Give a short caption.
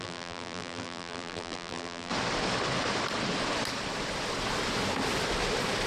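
Steady rush of a creek, with a few light clicks as a 50-amp power cord's twist-lock plug is pushed and turned into the RV's power inlet.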